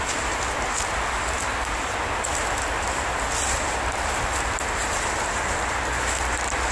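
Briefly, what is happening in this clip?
Footsteps walking over a forest floor of moss, needles and twigs, with scattered irregular sharp clicks and snaps, over a steady low rumble.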